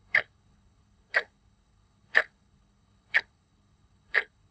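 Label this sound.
wall clock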